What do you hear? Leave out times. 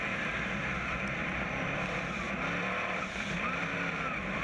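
Dirt-track crate modified race car's crate V8 engine heard loud from inside the cockpit, running hard under racing load. Its pitch rises and falls again and again as the throttle comes on and off through the laps.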